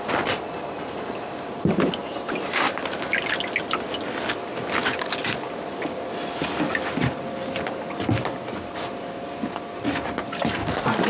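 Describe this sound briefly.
Scattered small splashes and knocks of someone working by hand in shallow muddy pond water.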